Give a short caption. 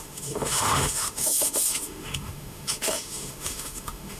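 Pages of a handmade book of decorated paper, card and envelopes being turned by hand: faint rustles and soft flaps of paper.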